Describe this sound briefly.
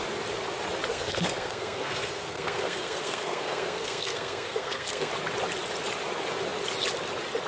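Sea water splashing and lapping around a sea kayak as it is paddled, with the paddle blades dipping into the water and swell washing against the rocks; a steady wash of water with many small, sharp splashes and drips.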